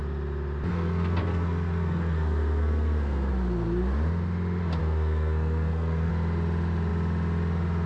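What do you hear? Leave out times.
Old P&H hydraulic excavator's diesel engine running steadily while the bucket works at an uprooted tree's root ball. Its pitch dips and recovers a couple of times as the hydraulics take load, with a few sharp clatters.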